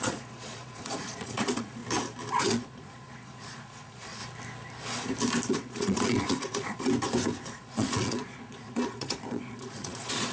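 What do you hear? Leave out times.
Irregular taps, slaps and scrapes of a baby's hands batting at and pulling on a cardboard diaper box, with a faint steady hum underneath.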